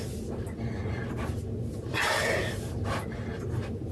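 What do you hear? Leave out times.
A person breathing hard from exertion during a workout.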